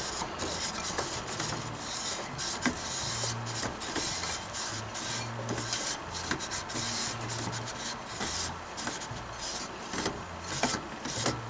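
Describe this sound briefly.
A hand spinning a Midwest Industries aluminium free-float handguard onto its threaded barrel nut: quick, repeated dry rubbing and scraping strokes of palm on the slotted rail as it turns on the Loctite-coated threads.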